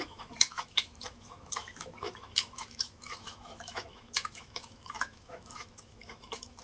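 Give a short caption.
Close-miked mouth sounds of a person eating yam fufu and egusi soup by hand: wet chewing with many small lip smacks and clicks.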